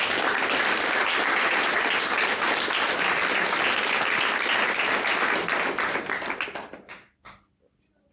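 Audience applause: dense clapping of many hands that dies away about seven seconds in, with one last lone clap just after.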